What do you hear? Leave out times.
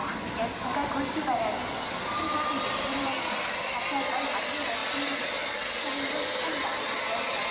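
Korail Mugunghwa-ho passenger coaches rolling along the platform, slowing to a stop.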